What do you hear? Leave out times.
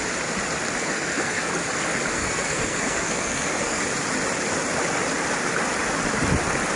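Shallow, rocky river water rushing steadily over and around stones in small rapids.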